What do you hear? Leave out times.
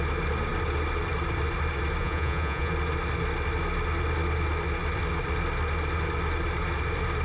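Engines running steadily.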